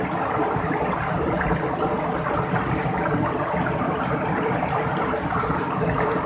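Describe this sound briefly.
Shallow rocky mountain stream flowing and splashing over small cascades between boulders: a steady, even rush of water.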